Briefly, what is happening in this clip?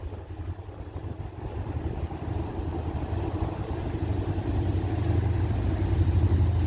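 GEA-class diesel-electric locomotive hauling a container freight train approaches and passes.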